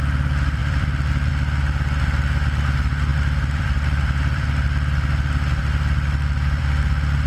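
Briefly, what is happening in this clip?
Aeronca light aircraft's piston engine and propeller in steady flight: a constant, unchanging drone, strongest in the low end.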